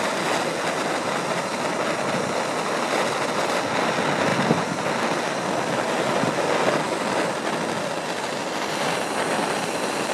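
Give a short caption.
Gas torch flame burning with a steady rushing hiss as it is held against a metal sheet.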